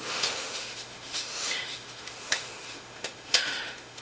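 Cardstock pieces handled and pressed together by hand: soft paper rustling with a few light taps and clicks, the two sharpest about two and a half and three and a half seconds in.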